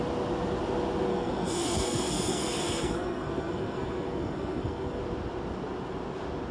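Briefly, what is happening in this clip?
Avanti West Coast Class 390 Pendolino electric train running slowly into the platform, wheels and brakes squealing as it slows, the noise gradually dying away.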